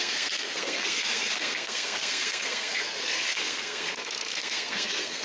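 Steady hiss of wind and sea water around a boat, with a few faint, irregular ticks from a small conventional jigging reel being cranked against a hooked fish.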